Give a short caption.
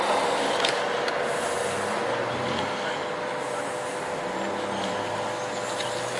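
A motor running steadily with a constant hum, with faint voices in the background.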